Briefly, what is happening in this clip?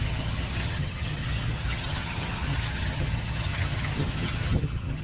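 Car, a Fiat Pulse, driving slowly over a muddy, waterlogged stretch of dirt road: the engine runs low under rough tyre and mud noise, with wind noise on the microphone.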